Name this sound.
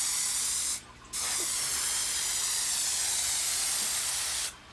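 spray paint can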